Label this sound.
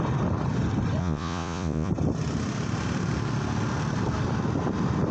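motorcycle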